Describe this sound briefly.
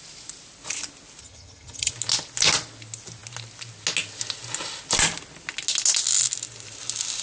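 Jelly cube slime (clear slime packed with soaked melamine sponge cubes) squeezed and crushed by hand, giving irregular sharp wet crackles and pops as the cubes are pressed.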